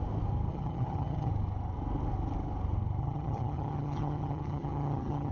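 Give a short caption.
Royal Enfield Himalayan's single-cylinder engine running steadily as the motorcycle rides up a dirt trail.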